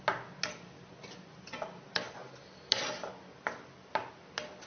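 Wooden spatula stirring thick semolina halwa in a coated pan: a run of irregular scrapes and knocks against the pan, about two a second, the sharpest about three seconds in.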